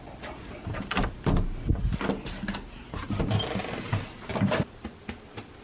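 A door being handled in a doorway: a few sharp knocks and thumps about a second in, then lighter knocks and rustling.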